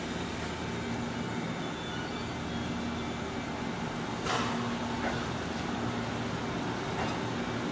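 JR 415 series electric train pulling out at low speed, a steady rumble and hum of its motors and wheels. A brief sharp burst about four seconds in and a single click a second later.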